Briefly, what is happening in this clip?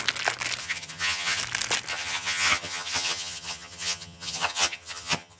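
Thin clear plastic bag and blister packaging crinkling and crackling as it is handled and squeezed, in a near-continuous run of small crackles with a few short pauses.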